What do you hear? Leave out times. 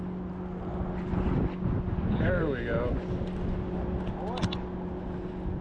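Boat motor humming steadily at one constant pitch, with water and wind noise around it and a few faint clicks.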